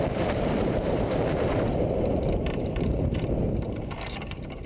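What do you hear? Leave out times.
Wind rushing over a wing-mounted camera's microphone as a hang glider flies low on landing approach.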